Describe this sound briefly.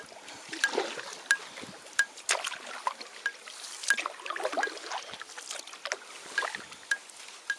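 Canoe being paddled on a lake: irregular splashes, drips and gurgles of water from the paddle strokes and along the hull.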